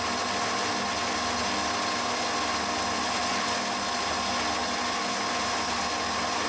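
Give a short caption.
Metal lathe running steadily with a whine from its drive, as a rear-mounted parting tool cuts off an aluminium disc under a trickle of coolant; the cut runs smoothly without blade flutter.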